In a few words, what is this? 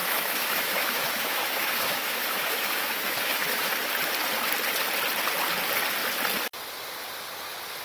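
stream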